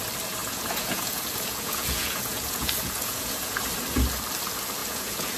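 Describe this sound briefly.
A pot of okra stew bubbling and spattering on the stove.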